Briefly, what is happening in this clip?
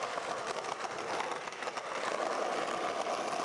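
Skateboard wheels rolling over rough pavement.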